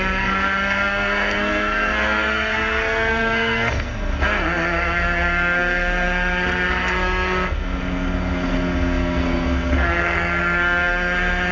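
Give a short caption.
Toyota Starlet race car's 1.3-litre 4E-FE four-cylinder engine driven hard on track. Its pitch climbs under acceleration and drops abruptly at each of several gear changes and lifts, over constant road and wind noise.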